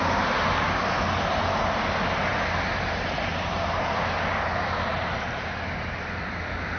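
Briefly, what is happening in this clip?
Steady road-traffic noise: an even hiss over a low rumble that holds level throughout, with no single vehicle standing out.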